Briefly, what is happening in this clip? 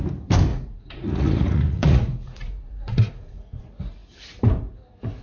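Kitchen cabinet doors and a drawer being opened and shut.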